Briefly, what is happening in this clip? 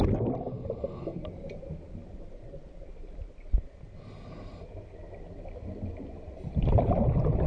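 Scuba regulator breathing underwater.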